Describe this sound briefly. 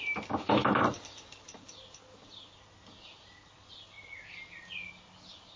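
Small birds chirping in short repeated calls, faint and steady throughout.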